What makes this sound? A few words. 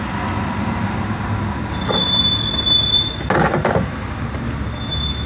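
fuel pump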